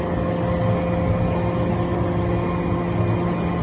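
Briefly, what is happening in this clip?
Hydraulic metal-chip briquetting press running, a steady machine hum with several held tones as its ram compacts metal chips.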